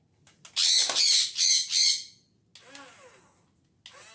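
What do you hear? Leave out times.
Toy remote-control excavator's small electric motors and plastic gearboxes whirring in short bursts as the boom and bucket move.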